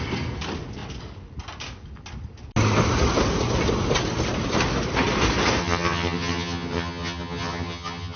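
Heavy diesel goods trucks grinding slowly through deep mud ruts, engines running under load with many knocks and clanks from their loaded bodies. The first truck fades as it moves off; an abrupt jump about two and a half seconds in brings a closer, louder truck passing by the wheels, which then fades as it pulls away.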